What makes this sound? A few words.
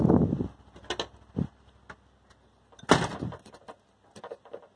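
door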